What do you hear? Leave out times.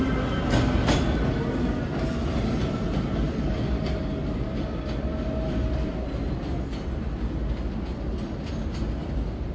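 Vintage BMT Standard subway cars running on the track: wheels click-clacking over rail joints while whining tones rise and fall in pitch.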